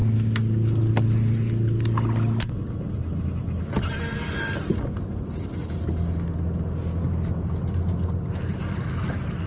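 Bow-mounted electric trolling motor humming steadily. About two and a half seconds in there is a click and the hum changes to a lower, quieter one as the motor's speed setting changes.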